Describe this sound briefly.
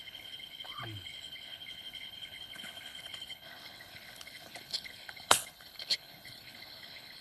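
Night insects chirring steadily at several high pitches, one of them a fast pulsing trill.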